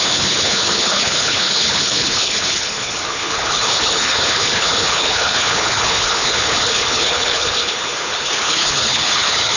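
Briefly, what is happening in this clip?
A band sawmill running.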